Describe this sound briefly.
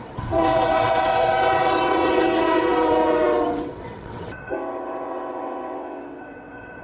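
Nathan Airchime K5HL (third generation) five-chime locomotive air horn sounding a chord in a series of short and long blasts.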